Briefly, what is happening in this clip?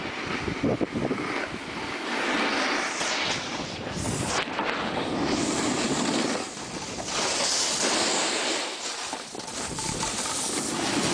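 A snowboard sliding and scraping over packed snow at speed, with wind rushing over the handheld camera's microphone. A loud, steady rushing noise that eases briefly a few times.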